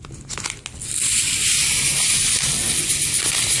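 Small plastic packet crinkling and hissing as green crystal-kit granules are poured from it into a glass bowl of water; a few handling clicks in the first second, then a steady crackly hiss from about a second in.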